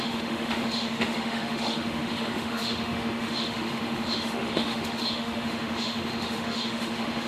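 Sparrows chirping, short high chirps about one or two a second, over the steady pulsing hum of an idling bus engine.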